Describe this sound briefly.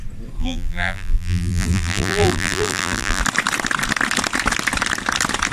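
A small outdoor crowd clapping.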